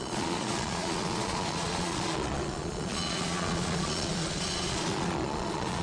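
Steady mechanical noise: a low rumble with thin, high metallic squealing tones above it that fade out twice and come back.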